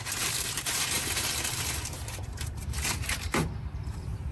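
Rustling and crinkling of packaging with small clicks as hose clamps are handled and taken out, ending in one sharp click about three and a half seconds in.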